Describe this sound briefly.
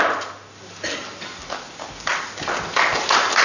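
Snooker cue tip striking the cue ball with a sharp click.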